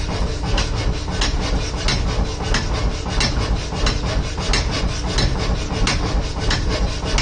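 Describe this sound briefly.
Power hammer striking a red-hot iron rod to flatten it.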